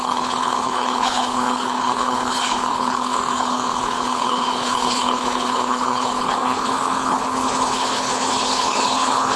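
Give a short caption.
Large belt-driven circular sawmill running with a steady hum.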